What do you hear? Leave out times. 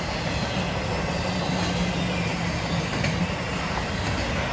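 CSX double-stack intermodal freight cars and trailer cars rolling past, steel wheels on rail making a steady, loud rumble.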